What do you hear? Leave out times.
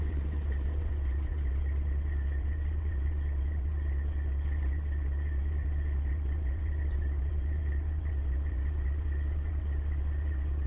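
Diesel engine of a Kenworth T800 tractor, a straight-piped Detroit Series 60, running with a regular pulsing beat.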